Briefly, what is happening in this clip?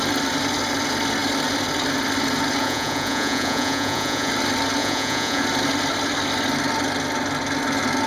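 Wood lathe running steadily while a gouge cuts into a spinning wooden spindle: a continuous shaving, scraping noise over the steady hum of the lathe motor.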